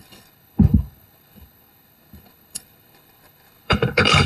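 Tabletop paper-crafting sounds: two soft knocks about a second in as the clear acrylic stamp block is put aside. Near the end comes a louder crisp rustle and clicks as the paper envelope is picked up and handled.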